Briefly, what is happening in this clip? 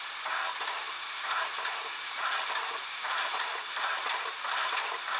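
Steam-locomotive operating sound from the DCC sound decoder in a Fleischmann model P 10 steam locomotive: hissing steam with rhythmic chuffs that grow faster and louder.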